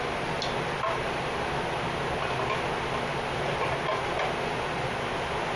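Sparse light clicks and taps from hands and a small glass dish against a stainless steel mixing bowl, about seven in all, the sharpest about half a second in, over a steady low room hum.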